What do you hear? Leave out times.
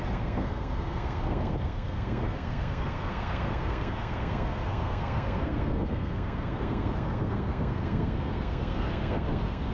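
Steady wind buffeting on the microphone of a moving bike, mixed with the running noise of road traffic.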